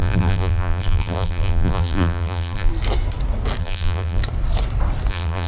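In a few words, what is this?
rooster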